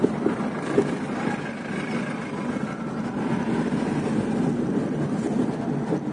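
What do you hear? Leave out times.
Steady engine and road drone of a car heard from inside the cabin as it drives through traffic.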